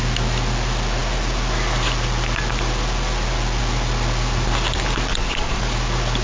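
A steady low hum, with a single sharp click about two and a half seconds in and a few faint ticks a little before the end.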